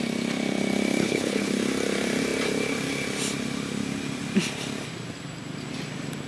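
A motorcycle engine running steadily, louder in the first few seconds and then fading away. There is a single sharp click about four and a half seconds in.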